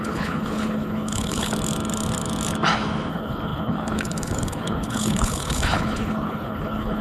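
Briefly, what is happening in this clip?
Steady hum of a boat engine running.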